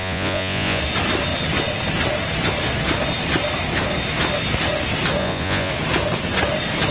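High-speed heat-sealing plastic garbage bag making machine running, clacking about twice a second over a steady mechanical hiss.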